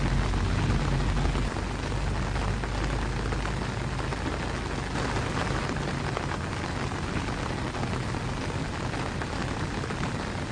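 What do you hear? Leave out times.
Heavy rain falling steadily on a car's windshield and roof, heard inside the cabin, over the low rumble of the car driving on a wet road.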